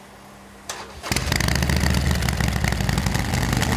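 Harley-Davidson Sportster XL 1200 Forty-Eight V-twin started: a short click, then about a second in the engine catches and runs steadily, very loud. It is breathing through an aftermarket exhaust that police suspect is not permitted on this bike, measured at 108 dB against the 98 dB allowed.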